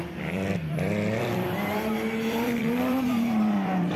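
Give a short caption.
Off-road competition buggy's engine revving up and down under changing throttle.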